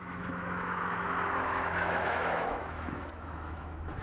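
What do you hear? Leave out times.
A motor vehicle passing nearby: a steady low engine hum.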